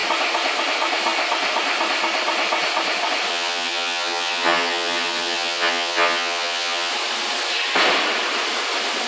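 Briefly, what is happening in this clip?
CNC hydraulic die forging hammer running with a steady loud hiss from its hydraulics.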